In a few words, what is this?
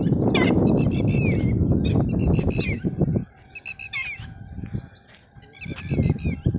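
bird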